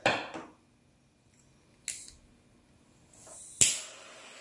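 Triple-jet butane torch lighter being handled and lit: a few small clicks as it is picked up and its lid flipped open, a soft hiss of gas, a sharp ignition click just under four seconds in, then the faint steady hiss of its jet flames burning.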